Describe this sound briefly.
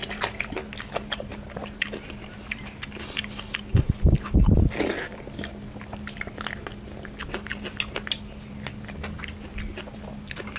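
Close-miked eating by hand.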